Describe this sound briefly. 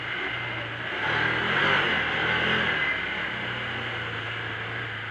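Can-Am Commander 800 side-by-side's V-twin engine running while driving along a dirt trail, heard from on board.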